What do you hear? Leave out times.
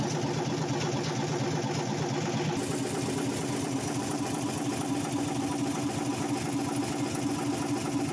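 Hino EM100 six-cylinder diesel engine running steadily, alive again after years of sitting unused.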